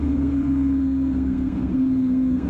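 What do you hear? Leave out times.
Motorcycle engine heard from on the bike at speed.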